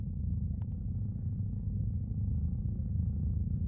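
A low, steady rumbling drone from the horror film's soundtrack, holding level and cutting off abruptly at the end.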